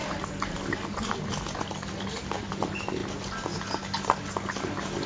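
French bulldog licking ice cream out of a paper cup: a rapid run of short, wet licks and smacks.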